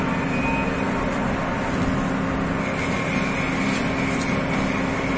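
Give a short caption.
Steady background hum and rushing noise.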